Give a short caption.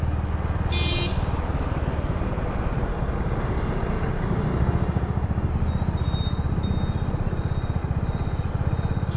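Steady rumble of road traffic and a vehicle's engine and tyres while driving through city streets. Horns honk over it.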